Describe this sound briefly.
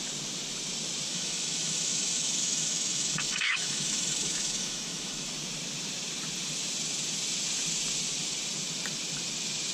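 Steady high-pitched hiss of an insect chorus, swelling and fading slowly in waves.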